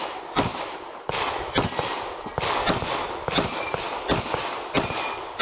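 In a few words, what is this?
pistol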